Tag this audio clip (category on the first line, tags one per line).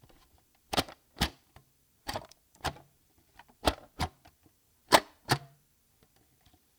Sound effects > Other mechanisms, engines, machines
VHS
buttons
push
plastic